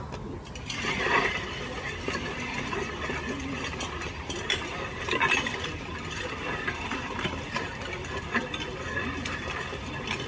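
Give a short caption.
Weighted sled, loaded to 300 lb, dragged over wet asphalt.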